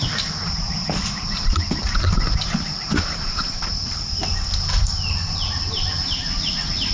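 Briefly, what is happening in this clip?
Insects droning steadily in a high, even chorus at two pitches.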